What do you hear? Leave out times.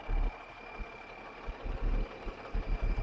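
1988 International dump truck's inline-six Cummins diesel idling steadily.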